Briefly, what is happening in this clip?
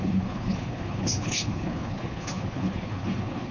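A raw peanut shell being cracked and pulled apart by hand: a few faint scattered snaps and crackles over a low steady hum.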